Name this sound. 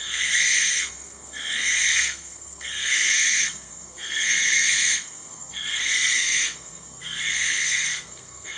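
barn owl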